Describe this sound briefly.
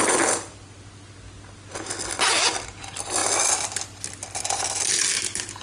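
Small hard plastic cases being handled and opened: clicks, rattles and scrapes in a string of short bursts with quiet gaps between.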